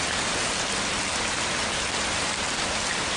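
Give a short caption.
Gentle steady rain falling on the ground and surrounding surfaces, with scattered single drops ticking close by.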